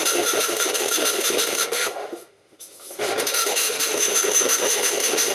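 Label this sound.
dot matrix printer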